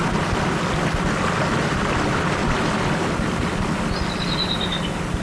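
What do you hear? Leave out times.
Flowing stream, a steady rush of water.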